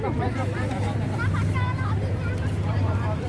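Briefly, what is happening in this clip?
Indistinct voices talking over a steady low hum.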